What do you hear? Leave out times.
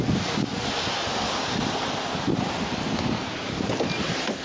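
Outdoor traffic noise on a wet road with scattered footsteps and knocks.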